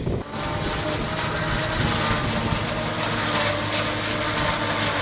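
Forage harvester running steadily while chopping corn for silage and blowing it into a trailer: a constant engine drone with a steady humming tone over the rush of the chopped crop, starting just after half a second in.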